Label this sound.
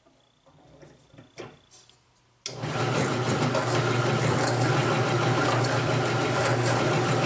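drill press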